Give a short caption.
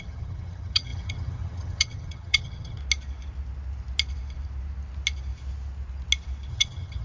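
Honor guard drummer tapping a marching cadence on a snare drum.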